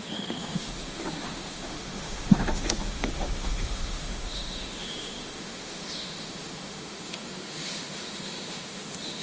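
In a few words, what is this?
fish handling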